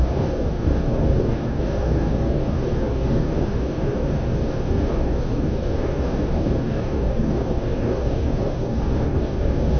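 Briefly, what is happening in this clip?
Steady low rumble with a fainter hiss above it and a thin, faint high whine, unchanging throughout with no distinct events.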